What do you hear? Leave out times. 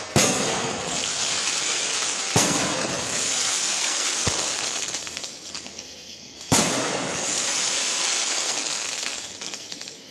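Aerial fireworks shells bursting: about a dozen sharp booms at irregular intervals, each trailing off, with a sustained hiss and crackle lingering after the later bursts.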